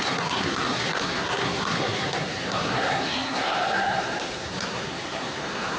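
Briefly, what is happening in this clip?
Players shouting and calling across an outdoor football pitch.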